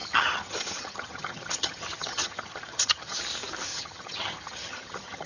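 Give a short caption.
Close-up eating sounds: wet chewing, smacking and slurping of a mouthful of spicy braised pork intestine and fish with rice.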